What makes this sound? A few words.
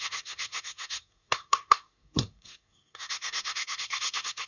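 chalk grating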